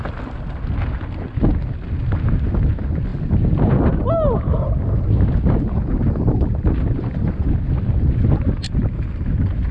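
Mountain bike descending rocky singletrack: wind buffets the helmet microphone over a steady low rumble, with rattling knocks from the tyres and bike over the stones. About halfway there is a short falling squeal, and near the end a single sharp click.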